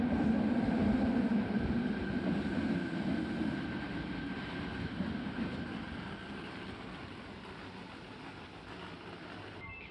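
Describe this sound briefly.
Fukuoka City Subway Nanakuma Line linear-motor metro train running into the station platform. Its loud running noise fades steadily as it slows to a stop.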